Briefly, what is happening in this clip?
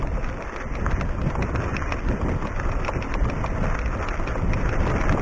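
Mountain bike riding a dry dirt singletrack, heard as a loud rumbling mix of wind and trail noise on the riding camera's microphone.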